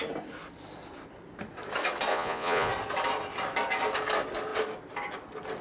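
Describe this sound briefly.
Bandsaw blade and upper wheel being handled with gloved hands.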